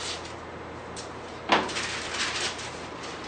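Masking tape pulled off its roll in a few rasping pulls; the longest starts sharply about one and a half seconds in and runs about a second.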